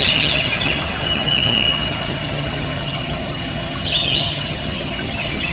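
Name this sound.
songbird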